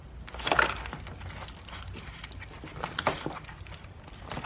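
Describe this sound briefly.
Hands tearing meat off a rotisserie chicken carcass: soft wet pulling and squishing broken by a few short, irregular crackles and taps.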